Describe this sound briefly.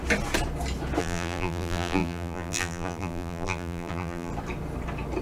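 Close-miked mouth sounds of a person eating soft, half-melted vanilla ice cream off a wooden spoon: irregular wet smacks and clicks, over a faint steady low hum.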